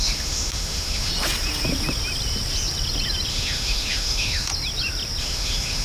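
Steady high insect trill with many short bird chirps over it, and two sharp clicks, one about a second in and one near five seconds.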